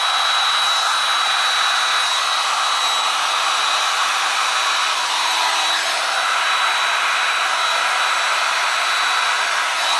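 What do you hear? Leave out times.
Handheld DeWalt blower running steadily.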